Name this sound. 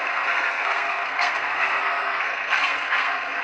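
model train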